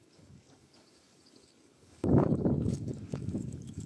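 Sheep and goats of a flock close by: a quiet first half, then a sudden loud, rough burst of animal sound about halfway through that fades over the next second.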